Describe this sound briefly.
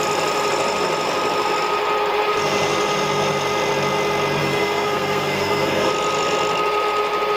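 A milling machine's end mill cutting a slot into a metal blank.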